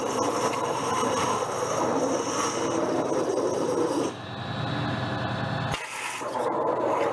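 Waterjet cutting head running through thin metal plate, a loud, steady hissing rush of the high-pressure jet. Its higher hiss drops out a little over three and a half seconds in, then the sound changes abruptly about five and a half seconds in and the full hiss comes back.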